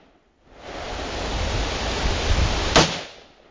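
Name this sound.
rifle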